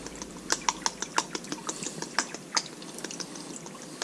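Soy sauce poured from a bottle onto cubes of raw shark meat in a ceramic dish, falling in drips and dribbles that make a run of small, irregular wet ticks.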